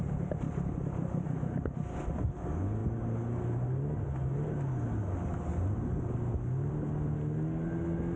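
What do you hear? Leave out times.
A river longboat's outboard motor running at speed, its pitch dipping and rising a few times as the throttle changes, over the steady rush of water spraying off the hull.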